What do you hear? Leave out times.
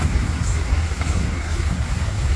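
Rain and runoff trickling over a flooded, waterlogged yard, with scattered drip ticks and a steady low rumble underneath.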